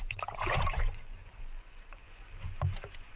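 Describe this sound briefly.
Seawater sloshing and splashing against a camera held at the waterline in shallow surf, with a low rumble as waves buffet it. It comes in irregular loud surges with quieter gaps between them.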